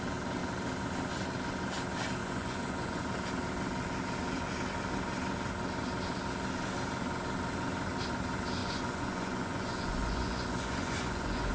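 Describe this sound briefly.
Airbrush compressor running steadily, a constant motor hum with hiss from the airbrush as paint is sprayed.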